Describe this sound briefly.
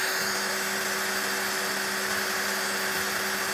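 Electric nail drill (e-file) running at a steady pitch, its bit grinding gel off a fingernail for a fill-in removal. The hum holds steady while the grinding hiss changes tone a few times.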